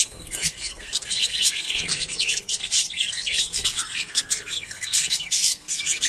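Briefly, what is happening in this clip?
A flock of budgerigars chattering and chirping continuously, a dense mix of quick high chirps that comes in louder and quieter spells.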